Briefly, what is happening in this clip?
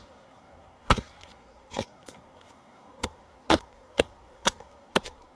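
Hatchet chopping at a stick held upright on a wooden chopping stump.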